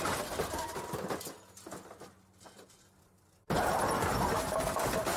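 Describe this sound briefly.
Two car crashes, one after another.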